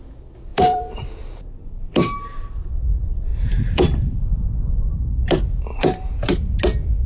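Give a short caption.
Circuit breaker switches in a residential electrical panel being flipped one after another, shutting off the main: a series of sharp clicks, each with a short metallic ring. Three come well apart.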